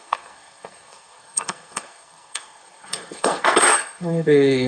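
Small plastic clicks from the toothbrush handle and head being worked together, then a louder cluster of metallic clinks about three and a half seconds in as the adjustable spanner is handled and set down on the mat. A short hum of voice comes near the end.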